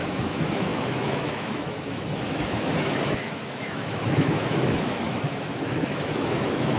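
Large pan of fish soup at a rolling boil, bubbling steadily.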